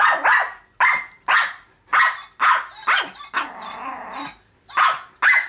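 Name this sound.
dog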